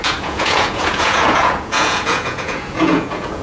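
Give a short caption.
Soft, irregular rustling and handling noises as cotton wool is pushed and packed into a plastic funnel to form a filter.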